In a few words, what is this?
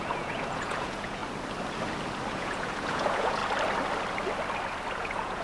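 water splashing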